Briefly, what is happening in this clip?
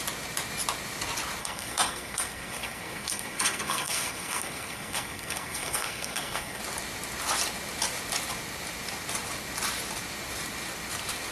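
Sheets of origami paper crinkling and rustling as folded units are tucked and slotted into a modular kusudama ball.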